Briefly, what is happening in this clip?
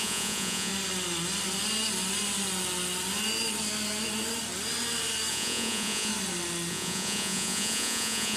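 Two-stroke chainsaw engines running and cutting through wood, the engine pitch rising and falling with the cut throughout, with a steady hiss of sawing.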